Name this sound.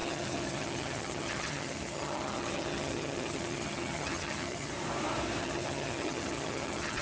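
rowing machine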